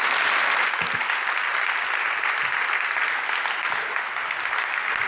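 Audience applauding, strongest at first and easing slightly. Two sharp knocks stand out near the end.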